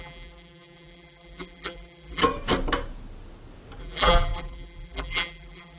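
Small metal clicks and scrapes as a screwdriver works at the rusty coil spring of an antique steel nutcracker, then one sharp, loud clack with a brief ring a little past halfway as the spring comes free onto the wooden bench, followed by a couple of lighter taps.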